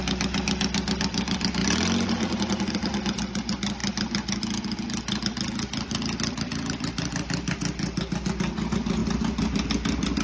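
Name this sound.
motorcycle engine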